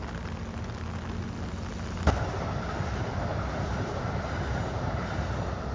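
Passenger train running over a steel railway bridge overhead: a steady rush of wheel and rail noise that starts about two seconds in with a sharp click. Before it, a quieter rain-soaked street ambience with a low hum.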